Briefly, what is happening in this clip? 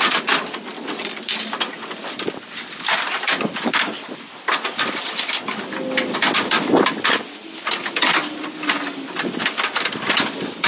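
Irregular clicks, taps and knocks of a plastic grille being handled and pushed into place on the front of a Nissan D21 Hardbody pickup.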